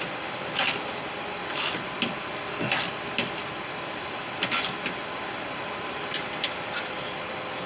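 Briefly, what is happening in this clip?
Ratchet wrench clicking in short irregular runs as the bolts that clamp the window glass into the regulator brackets are tightened, over a faint steady hum.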